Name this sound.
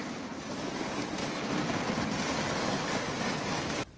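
sled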